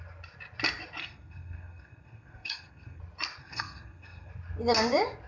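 Steel ladle clinking and knocking against the side of a cooking pot while stirring a thick curry, about six separate short clinks.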